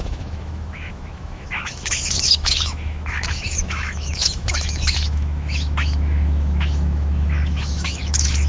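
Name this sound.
starling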